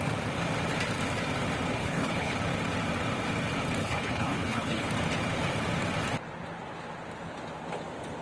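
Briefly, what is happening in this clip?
Several vintage farm tractor engines idling together, a loud, steady running.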